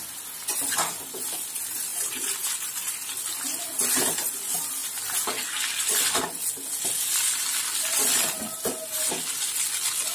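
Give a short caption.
Boiled chow mein noodles and vegetables sizzling in hot oil in a metal kadai while a spatula stirs and tosses them, scraping and knocking against the pan.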